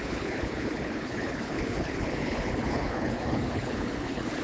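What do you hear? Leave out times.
Sea surf washing and breaking over rocks below a low cliff, heard with wind as a steady rushing noise.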